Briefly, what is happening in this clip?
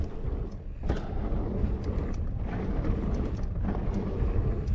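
Wind buffeting the microphone of a helmet camera on a mountain bike moving fast down a dirt trail, with tyre noise on the loose dirt and repeated clicks and knocks as the bike rattles over bumps.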